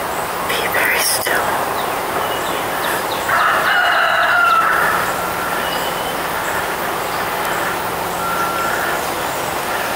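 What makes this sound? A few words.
rooster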